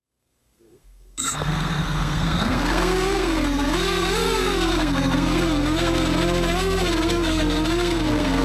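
Walkera F210 racing quadcopter's brushless motors whining in flight, the pitch wavering up and down continuously with throttle changes. It starts abruptly about a second in, after silence.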